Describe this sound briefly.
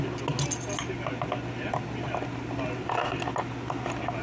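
Scattered sharp metallic clicks and clinks as pliers work at the back of a Kwikset Titan lock cylinder during disassembly.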